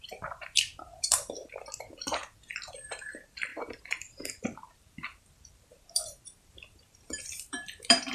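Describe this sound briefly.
Close-up eating sounds: a metal spoon clinking and scraping against a glass soup bowl in scattered short clicks, with soup being sipped from the spoon and chewed.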